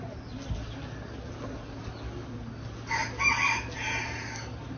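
A rooster crowing once, about three seconds in, a call of a few linked parts lasting about a second, over a faint steady background hum.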